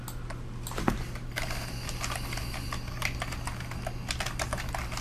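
Typing on a computer keyboard: a run of quick key clicks lasting about four seconds, starting a second or so in.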